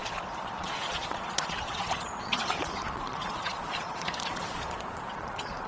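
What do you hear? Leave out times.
Water splashing and sloshing as a hooked brown trout is played at the surface and drawn into a landing net.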